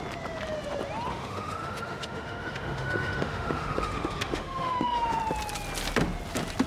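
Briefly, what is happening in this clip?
Police siren wailing.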